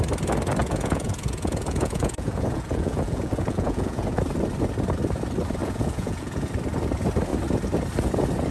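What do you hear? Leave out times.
Small fishing boat on choppy open lake water: heavy wind buffeting the microphone and water slapping the hull, with an engine running underneath.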